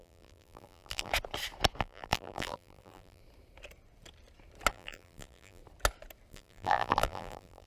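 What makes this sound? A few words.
pellet gun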